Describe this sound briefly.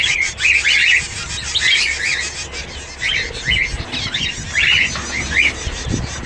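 A flock of zebra finches calling constantly.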